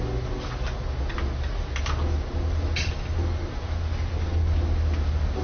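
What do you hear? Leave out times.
A few scattered sharp clicks and ticks of a screwdriver and small screws against a laptop's plastic bottom panel, over a steady low hum.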